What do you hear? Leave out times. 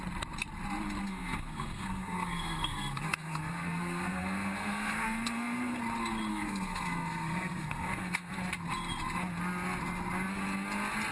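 In-cabin sound of a Peugeot 306 Group A rally car driven flat out on a special stage: the engine's pitch climbs and drops again and again as it is worked through the gears and braked for corners, over a loud, constant rush of road and mechanical noise.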